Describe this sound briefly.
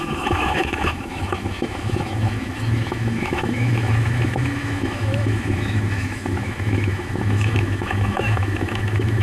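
Tandem paraglider launch heard from a harness-mounted camera.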